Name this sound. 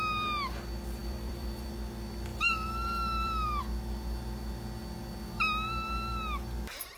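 cat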